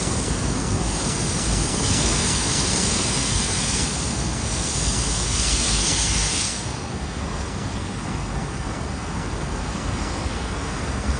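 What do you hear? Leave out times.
Steam locomotive standing at a station: a steady hiss and rumble.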